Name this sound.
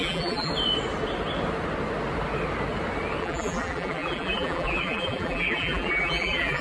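bird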